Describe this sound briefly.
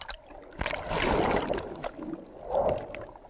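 Sea water churning in shallow surf among rocks, heard from under water: a muffled rushing and bubbling.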